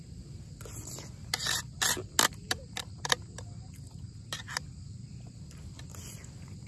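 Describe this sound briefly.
A series of irregular sharp clicks and knocks, some in quick clusters, over a steady background of insects.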